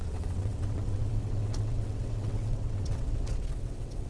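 A car driving at low speed, heard from inside the cabin: a steady low drone of engine and tyre noise.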